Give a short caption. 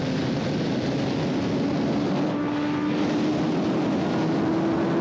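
Kawasaki ZX-10R sportbike engine running under way at a steady road speed, its pitch drifting slowly up and down with the throttle, over a constant rush of wind noise.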